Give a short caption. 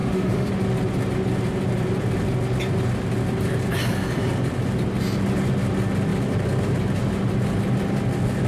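Diesel engine of an M62 locomotive running steadily under load, heard from inside its driving cab, a constant deep drone with held engine tones, while the locomotive hauls a loaded train of tank cars.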